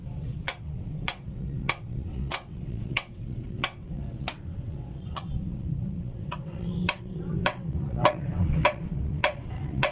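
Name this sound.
hammer taps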